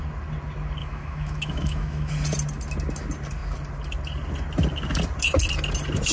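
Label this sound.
dog tags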